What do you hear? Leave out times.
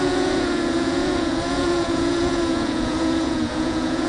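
Electric motors and propellers of a 250-size FPV racing quadcopter buzzing, the pitch wavering up and down constantly with throttle changes.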